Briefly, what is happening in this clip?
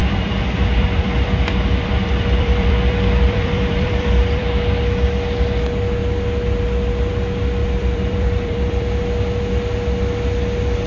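Steady cabin noise of a jet airliner taxiing: a continuous low rumble with one steady hum-like tone held over it.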